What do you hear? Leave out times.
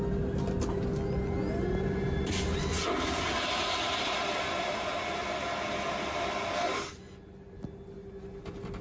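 Airliner vacuum toilet flushing.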